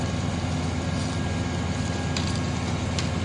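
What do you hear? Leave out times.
Kubota tractor's diesel engine running steadily at a constant speed.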